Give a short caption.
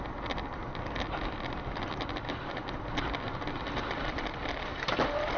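Dashcam recording of a car on the road: loud, steady road and engine noise heard from inside the cabin.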